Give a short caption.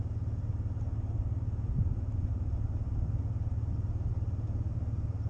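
Jeep driving slowly over a snow-covered field: a steady low rumble of engine and tyres, with a few brief knocks.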